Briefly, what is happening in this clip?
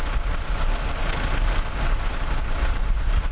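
Massey Ferguson tractor's diesel engine idling steadily with a deep, even rumble.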